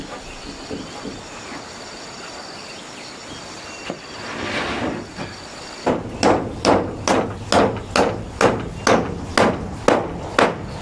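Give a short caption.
Hammer nailing corrugated roofing sheets down onto wooden rafters.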